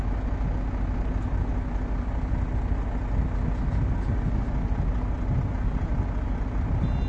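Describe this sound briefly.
Heavy diesel truck engine idling steadily with a low rumble.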